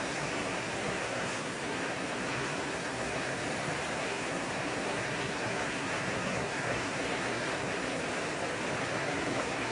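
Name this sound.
water spray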